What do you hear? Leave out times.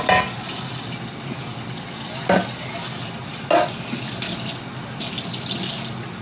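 Kitchen tap running cold water onto a frying pan in a stainless steel sink, the water splashing off the pan as it is rinsed and scrubbed. A few short, sharp knocks stand out now and then.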